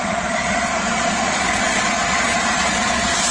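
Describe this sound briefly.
Steady loud hiss of steam blowing from the cylinder drain cocks of LNER A4 Pacific locomotive 60007 Sir Nigel Gresley.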